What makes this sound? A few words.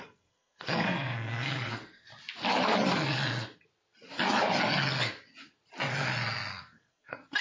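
dog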